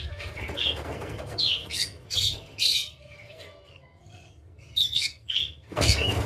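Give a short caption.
Cockatiels in an aviary giving short, sharp chirping calls.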